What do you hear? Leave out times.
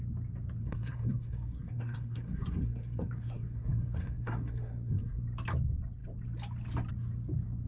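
Sea water lapping and slapping irregularly against the hull of a small drifting fishing boat, with a few louder splashes, over a steady low hum.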